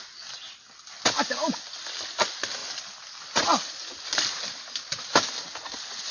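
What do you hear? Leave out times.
Oil palm fronds being pruned: irregular cutting strikes mixed with the rustle and crackle of stiff, dry fronds being hacked and pulled away.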